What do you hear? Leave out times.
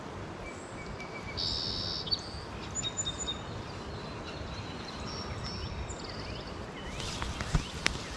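Streamside ambience: a steady hiss of running creek water with a few short bird chirps.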